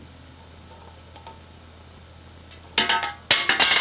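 Hard plastic K'NEX gun parts clicking and rattling as a shot is attempted and the gun fails to fire. A quick run of sharp clicks about two and a half seconds in, then a louder clatter lasting nearly a second.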